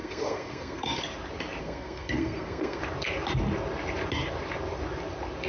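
Metal spoon clinking and scraping against a ceramic plate while food is scooped up: a few sharp clinks, the loudest about a second in, and a dull knock in the middle.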